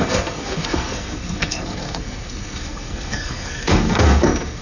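A door being shut: a short faint creak, then a quick cluster of knocks with a heavy thud about four seconds in as it closes.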